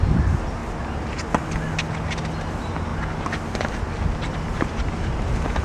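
Tennis ball being served and hit back and forth on an outdoor hard court: scattered sharp pops of ball on racket and court, the loudest about a second in, over a low steady rumble.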